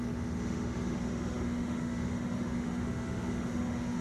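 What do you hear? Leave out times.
Cessna 172's piston engine and propeller droning steadily in flight, heard from inside the cabin, with a steady hiss of rushing air.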